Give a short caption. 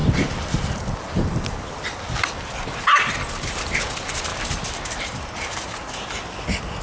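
Dogs barking at play.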